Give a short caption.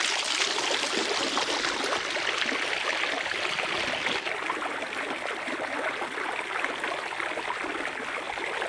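Water from a three-tier garden fountain splashing and trickling steadily down into its basins.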